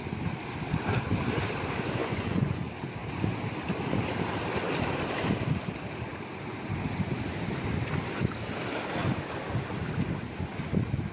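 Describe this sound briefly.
Sea surf washing and breaking against shoreline rocks, a steady rush that swells and falls, with wind buffeting the microphone.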